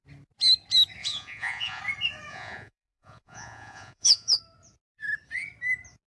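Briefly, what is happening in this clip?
Male greater green leafbird (cucak ijo) singing. Loud, sharp, high whistled notes come in quick groups of two or three, mixed with a rambling warbled phrase and slurred chirps, with short pauses between bursts.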